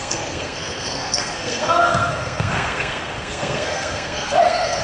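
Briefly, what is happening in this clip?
Futsal players calling out to each other in a large, echoing indoor hall, with a futsal ball being kicked and bouncing on the wooden court. Several sharp ball strikes stand out through the stretch.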